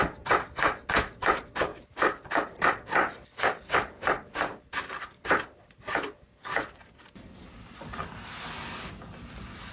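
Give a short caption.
Chef's knife slicing a potato on a bamboo cutting board.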